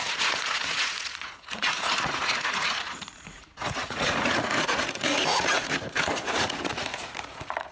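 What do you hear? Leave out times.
Paper food wrappers being crumpled and crammed into a foam takeout clamshell.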